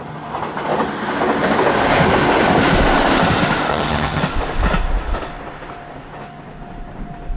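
Electric passenger train passing over a level crossing. The rolling noise builds, peaks about three seconds in with the wheels clacking over rail joints, and dies away after about five seconds, with the crossing's warning bell ringing on behind it.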